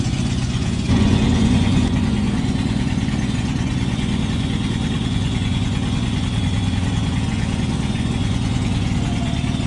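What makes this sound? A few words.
tractor engine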